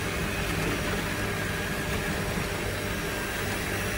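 N-scale model freight train running along the track: a faint, steady whir over a background hiss and hum.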